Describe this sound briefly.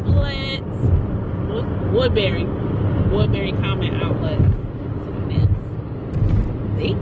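A woman talking inside a moving car, over the steady low rumble of road and engine noise in the cabin.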